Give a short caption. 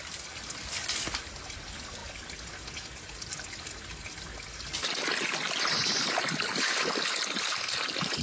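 Water trickling and pouring steadily.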